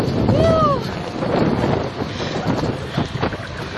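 Wind buffeting a phone's microphone while cycling, a heavy rumbling roar that eases toward the end. About half a second in, a short pitched sound rises and falls once.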